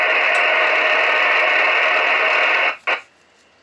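Steady static hiss from an amateur radio transceiver receiving in single-sideband mode, with no signal on the channel. It cuts off about three seconds in, a short second burst follows, and then it is quiet.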